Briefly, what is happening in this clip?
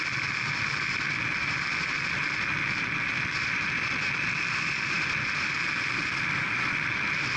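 Steady wind rush and tyre-on-tarmac noise on a bike-mounted action camera, riding at about 24 mph.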